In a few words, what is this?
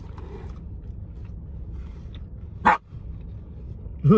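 dog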